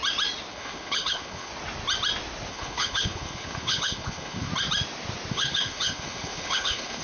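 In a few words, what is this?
squirrel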